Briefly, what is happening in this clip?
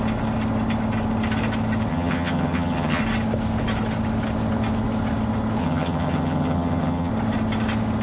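John Deere 7810's six-cylinder diesel engine running steadily under load while pulling a moldboard plow, growing louder as the tractor approaches.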